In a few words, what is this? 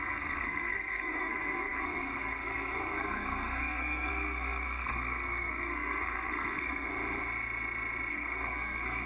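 motorcycle engine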